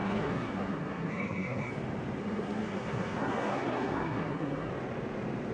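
Steady car and road noise heard from inside a slowly moving car, with a brief high steady tone about a second in.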